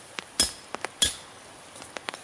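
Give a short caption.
Hammer blows on a hand punch driven into a red-hot steel bar to punch the holes of a nail header.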